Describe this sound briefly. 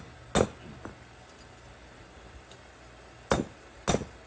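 Hand hammer striking a red-hot coil-spring steel knife blade on a steel disc anvil. The blows come as sharp metallic strikes in short runs of two to six.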